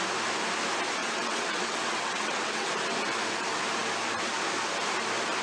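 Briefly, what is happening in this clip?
New York City subway train moving through the station: a steady, loud rush of wheel-on-rail noise with a faint hum underneath.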